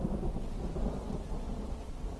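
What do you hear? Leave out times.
Steady rain with rolling rumbles of thunder that swell and fade.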